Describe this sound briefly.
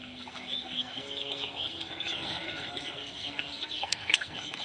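Many small birds chirping throughout over a herd of pigs, with a few low pig grunts.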